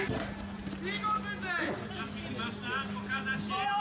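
Players and onlookers calling and shouting across a football pitch during play, with a dull thump about a third of a second in and a steady faint low hum underneath.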